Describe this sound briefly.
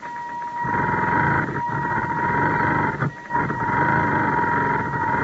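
Small electric motor of a radio-controlled boat whining steadily over a buzzing hum, heard from the camera on board, dipping briefly a few times as the throttle eases.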